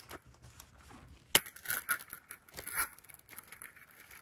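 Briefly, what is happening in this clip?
Crinkly printed wrappers of a toy surprise ball torn open and unfolded by hand.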